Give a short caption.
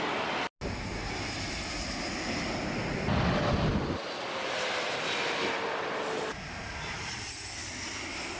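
Jet airliners on low final approach passing overhead, their engine noise swelling and fading in several short passes with abrupt cuts between them. During one pass a thin engine whine slides down in pitch.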